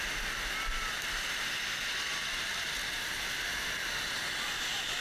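Steady beach ambience: an even hiss of wind and surf, with a couple of low wind thumps on the microphone in the first second.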